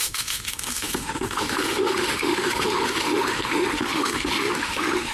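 Rice-washing water sloshing and swirling in a plastic bucket as it is stirred with a plastic stick to dissolve vetsin, after a brief rustle of the small paper packet being emptied at the start.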